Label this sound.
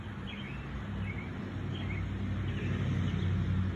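vehicle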